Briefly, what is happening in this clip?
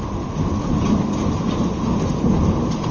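Steady rain falling through a thunderstorm, with a low rumble of thunder.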